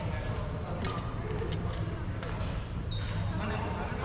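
Badminton rackets striking a shuttlecock, about five sharp hits that echo around a large sports hall, with brief shoe squeaks on the wooden court and a steady low hum of the hall.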